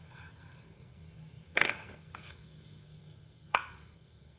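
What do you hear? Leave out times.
A serrated kitchen knife cutting through blocks of tofu and knocking down onto a plastic cutting board.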